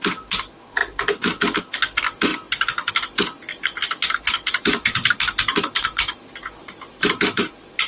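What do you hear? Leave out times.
Fast touch typing on an Armaggeddon SMK-9R RGB Falconet low-profile mechanical keyboard with linear Outemu Black switches. Rapid keystrokes come in dense runs broken by short pauses.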